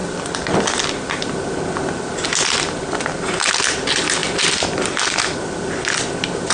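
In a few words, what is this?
grated cheese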